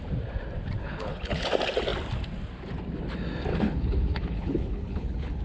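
Wind rumbling steadily on the microphone over water and boat noise, with a few light clicks about halfway through.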